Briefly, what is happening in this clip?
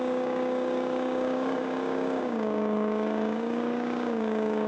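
Lifted Ford Super Duty pickup's diesel engine revving up and held at high revs through a burnout, the rear tyres spinning on the pavement.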